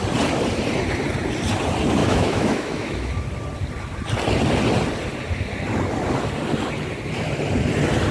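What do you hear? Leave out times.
Ocean surf.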